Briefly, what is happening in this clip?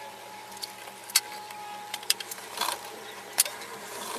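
Hands scraping and packing loose red sand in a wooden box.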